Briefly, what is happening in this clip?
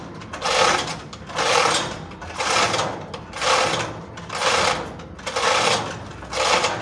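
Sawmill saw cutting through a large trembesi (rain tree) log.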